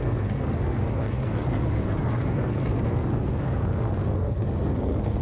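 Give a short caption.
Loud, steady wind buffeting on an action camera's microphone while a mountain bike rides fast along a trail.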